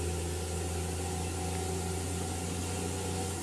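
A road vehicle's engine and road noise while driving at a steady speed: a steady low drone that drops away just before the end.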